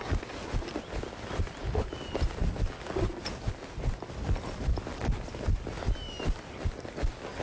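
Horse trotting on a soft dirt arena: a steady run of dull hoofbeats, about three a second.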